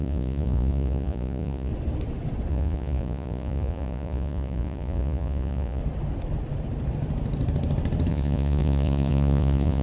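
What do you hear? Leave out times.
Royal Enfield Thunderbird 350's single-cylinder engine running steadily while riding, mixed with road and wind noise on a handlebar-mounted phone.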